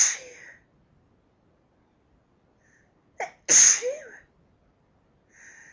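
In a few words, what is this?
sneeze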